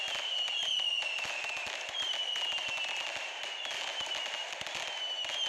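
Multi-shot fireworks cakes firing in rapid succession: a dense, continuous crackle of bangs and bursts. Through it run high whistles, each sagging slightly in pitch, about once a second.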